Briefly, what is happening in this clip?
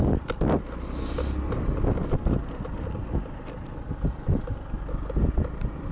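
Motor scooter ride heard from the handlebars: wind rushing over the microphone and the scooter's running noise, with irregular knocks and rattles as it rides over a bumpy dirt track.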